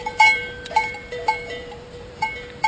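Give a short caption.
Cowbell on a cow clanging in a dozen or so irregular, ringing strikes as the animal moves.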